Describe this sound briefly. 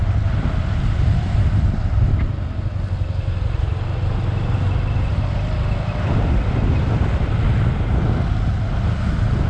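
Wind buffeting the microphone while riding a Bajaj Avenger 220 motorcycle, with the engine's steady low drone underneath.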